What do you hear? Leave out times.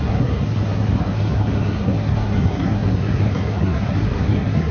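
A steady low rumble, even throughout, with no distinct knocks or clicks.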